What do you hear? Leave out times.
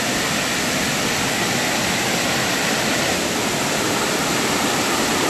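Benton Falls, a cascading waterfall, rushing steadily as its water slides down a broad sloping rock face.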